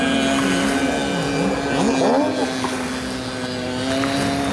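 Motorboat engines on the river: one engine holds a steady drone while another's pitch swings up and down as it speeds past, loudest about two seconds in.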